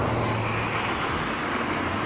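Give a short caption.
Electric multiple-unit passenger trains running on the tracks below, a Thameslink Class 700 among them.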